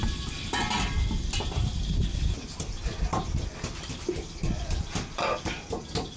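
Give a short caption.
A ladle knocking, clinking and scraping against clay pots while custard is served, in many short, irregular strokes.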